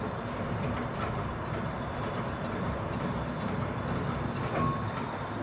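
An engine running steadily, with a few light metallic clinks.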